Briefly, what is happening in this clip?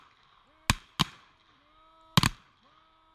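A string of revolver shots: about a dozen sharp reports at uneven intervals, each trailing off in a short echo.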